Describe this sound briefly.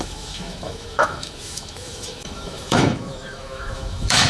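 Axe chopping firewood on a chopping block.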